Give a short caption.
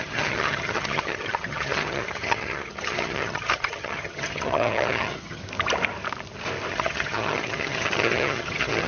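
Lumps of wet sand-and-cement paste crushed by hand in a plastic tub of muddy water. Gritty crumbling with many small crackles, and sloshing and splashing as the pieces drop into the water.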